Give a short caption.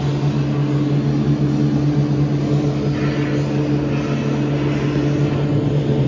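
Indian Railways express train running at speed through a station, heard from the open doorway of a coach: a steady rumble of wheels on rail with a constant low hum, growing a little louder, with a few brief rattling flurries.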